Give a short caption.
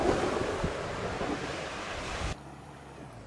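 Water rushing down a concrete dam spillway.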